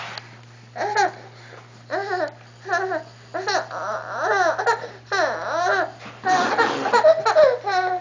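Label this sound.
baby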